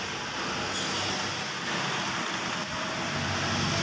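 A motor vehicle engine running steadily, with a low hum that grows stronger about three seconds in.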